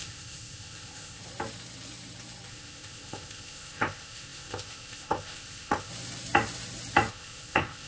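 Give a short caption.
A kitchen knife chopping mushrooms on a wooden cutting board.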